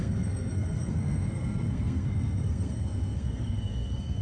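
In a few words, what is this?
tram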